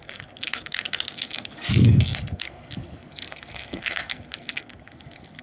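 Thin plastic packet crinkling and crackling as it is squeezed and pulled at, in two bursts of quick crackles, with a soft low thump about two seconds in.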